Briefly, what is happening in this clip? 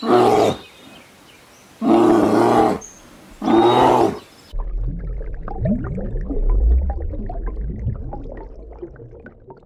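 A cow mooing.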